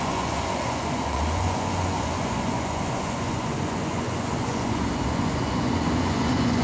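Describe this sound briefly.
Articulated tram passing close, its wheels clicking over rail joints with a faint steady whine.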